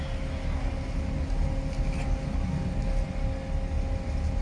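Steady low rumble of a large ro-ro ferry's engines as the ship manoeuvres stern-first toward its berth, with a steady machinery hum over it.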